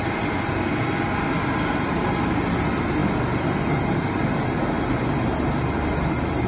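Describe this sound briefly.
Sandpaper-to-flannel laminating machine running: a steady, continuous mechanical hum of motors and rollers at an even level.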